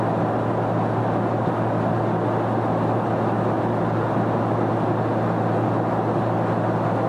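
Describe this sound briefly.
Steady cabin noise of a Boeing 747-400 in flight, heard from a window seat: an even rush of airflow and engine noise from its four GE CF6-80C2 turbofans over a constant low drone.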